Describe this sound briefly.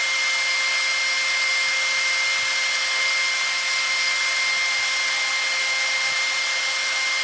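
Cordless drill running flat out, spinning a Yamaha Axis 90 clutch part with a hand file held against the metal: a steady motor whine with the rasp of the file, filing the unevenly worn face level.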